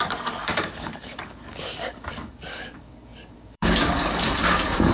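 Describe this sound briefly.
A husky's quiet panting and a few small clicks and snuffles.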